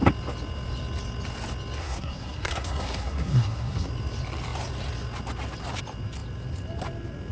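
Scattered short scrapes and taps of hand tools, a trowel and a plastic scraper, working wet concrete, over a steady low hum.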